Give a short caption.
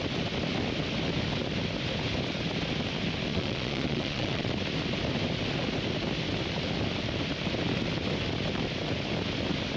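Steady wind rush over the microphone of a 2003 Harley-Davidson V-Rod riding at an even speed, with the bike's engine and road noise blended underneath and no revving or gear changes.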